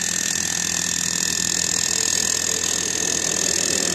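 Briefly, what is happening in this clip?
Cordless Milwaukee SDS Max rotary hammer in hammer mode, hammering rapidly and steadily on a ground rod as it drives the rod down into hard dirt.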